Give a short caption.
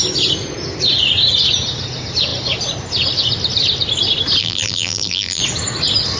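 Summer nature ambience of many wild songbirds chirping and singing at once.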